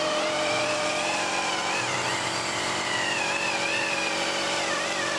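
Air-powered polisher with a foam pad running against a motorcycle's painted fairing: a steady whine whose pitch wavers up and down as the pad is worked over the paint, over a steady lower hum.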